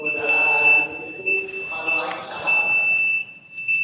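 A person's voice talking faintly away from the microphone, with a steady high-pitched whine running under it that briefly drops out now and then.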